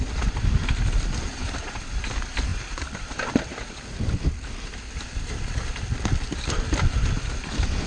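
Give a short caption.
Mountain bike riding fast down a rough dirt trail: wind buffeting the microphone and tyres rumbling over dirt and rocks, with frequent knocks and rattles from the bike over bumps.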